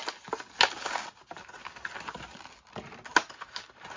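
Thin clear plastic blister bubble being peeled off a cardboard action-figure card and handled: irregular crinkling and sharp plastic clicks, the loudest about a second in and again a little past three seconds in.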